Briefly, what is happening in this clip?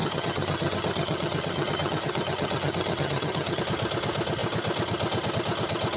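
Engine of a small outrigger fishing boat running at a steady speed, with an even, rapid beat and no change in pace.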